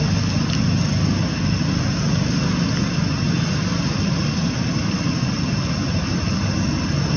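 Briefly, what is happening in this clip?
Steady low rumble with a faint, constant high-pitched whine over it. It is even throughout, with no distinct knocks or calls.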